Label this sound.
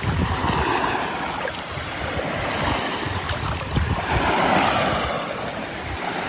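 ocean waves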